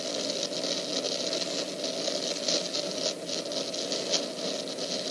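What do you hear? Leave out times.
Steady hiss with irregular faint crackling.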